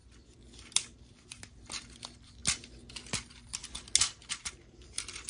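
Plastic parts of an Earthrise Optimus Prime action figure clicking and rubbing as its chest panels are opened out by hand, with a sharp click about a second in and several smaller clicks after.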